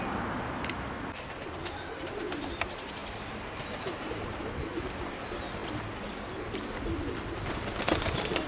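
Domestic pigeons cooing in low, wavering calls, with high chirps from other small birds in the middle.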